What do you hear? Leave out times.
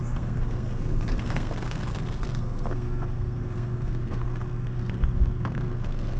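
Steady low hum of a running motor with a constant tone, with scattered clicks and knocks.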